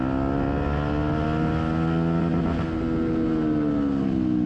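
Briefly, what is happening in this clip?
Small motorcycle engine heard from the rider's seat while riding.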